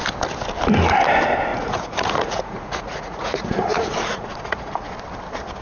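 Crinkling and rustling of a flour bag being handled and tipped to pour flour into a bowl, in scattered short rustles and light clicks, the loudest a rustle about half a second in.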